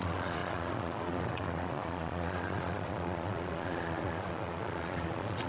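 Steady low background rumble with a faint hum, broken by a few faint light clicks.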